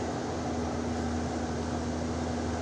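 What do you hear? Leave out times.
JCB 3DX backhoe loader's diesel engine running under working load while it digs and pushes dirt and rock.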